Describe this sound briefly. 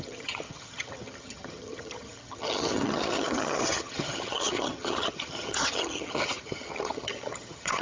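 Close-miked eating of masala Maggi noodles from a fork: wet chewing with sharp mouth clicks and smacks, broken by several longer noodle slurps.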